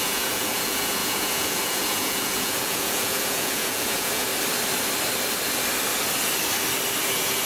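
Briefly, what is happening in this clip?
Steady roar of jet engine and airflow noise inside the cockpit of a Tornado GR4 in fast low-level flight, with a steady hum and a few faint high whines running through it.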